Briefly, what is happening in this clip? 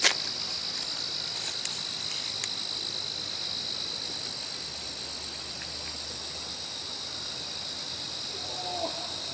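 A steady, continuous high-pitched trilling of crickets in chorus.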